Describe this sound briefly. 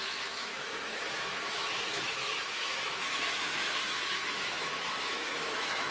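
Märklin HO scale model locomotive running on the track: a steady electric-motor hum with the rattle of its wheels on the rails, its motor turning again on freshly replaced brushes.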